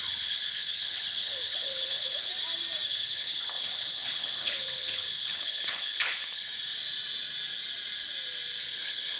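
Steady, dense high-pitched insect chorus droning without a break, with a few sharp light clicks around the middle.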